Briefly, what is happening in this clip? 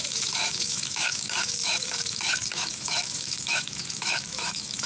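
Food sizzling in oil in a steel wok, with a metal spatula scraping and clinking against the pan many times as it is stirred.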